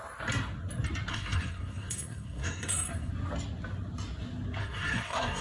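Scattered light knocks and clinks of a 1950s Eletromar (Westinghouse-licensed) metal desk fan and its steel wire guard being handled and shifted about on a granite countertop, over a low steady rumble.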